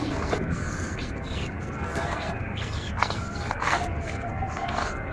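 Outdoor ambience with scattered short bird chirps and calls, roughly one every second, some rising or falling in pitch, over a steady low background rumble.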